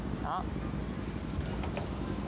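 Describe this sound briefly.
Steady low hum of a motor vehicle engine running, unchanged throughout.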